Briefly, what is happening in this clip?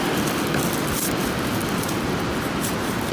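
Twisted fibre rope being handled while a knot is tied: soft rustling and a few short clicks as the rope rubs through the hands.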